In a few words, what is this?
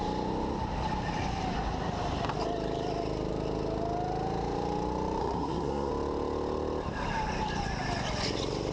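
go-kart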